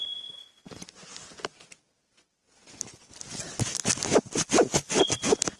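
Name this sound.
footsteps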